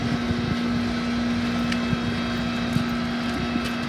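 Steady low mechanical hum holding one unchanging tone, with a few faint clicks as the fuel nozzle and hose are carried up the stepladder to the wing.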